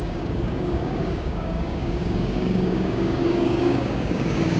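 Street traffic: a motor vehicle's engine running close by, steady, growing somewhat louder in the second half.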